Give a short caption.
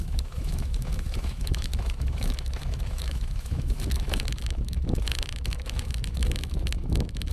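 Wind buffeting an action camera's microphone while riding a gravel bike over a rough dirt track: a steady low rumble, with frequent sharp clicks and rattles as the bike jolts over the ground.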